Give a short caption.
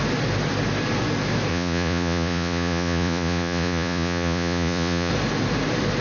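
Steady drone of factory machinery running, with several constant tones over a fast low throb.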